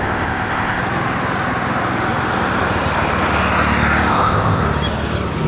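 Steady engine and road noise of a moving vehicle, heard from on board, growing a little louder about three and a half seconds in.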